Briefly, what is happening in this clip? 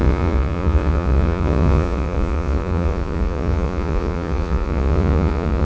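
Motorcycle riding at road speed: steady engine and road noise under wind rush on the microphone.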